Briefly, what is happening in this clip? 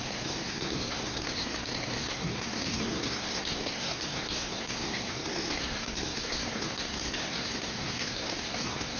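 Steady rain falling, an even hiss full of the dense ticking of drops.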